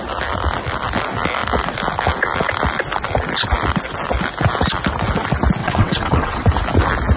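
Horse's hooves clopping at a walk on a dirt trail under a rider: irregular clops, sharper and more frequent from a couple of seconds in.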